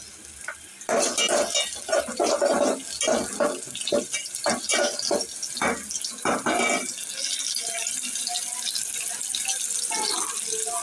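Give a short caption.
Perforated metal spoon scraping and knocking against a steel pot while stirring onions, ginger, green chillies and whole spices frying in oil.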